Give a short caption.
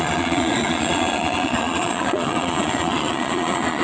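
Handheld gas blowtorch burning with a steady hiss as its flame heats the rusty steel hoe blade.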